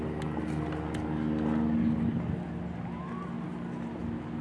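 An engine idling steadily, a constant low hum.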